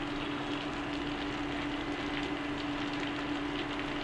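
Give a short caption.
Steady hum of an induction cooktop's cooling fan, with a faint crackle from bitter gourd slices cooking in the pan.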